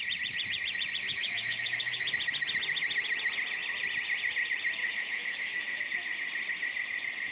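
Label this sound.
alarm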